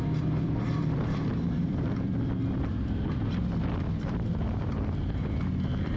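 Motorcycle engine running steadily at road speed, heard from a camera on the moving bike, with other motorcycles riding close by and wind noise on the microphone.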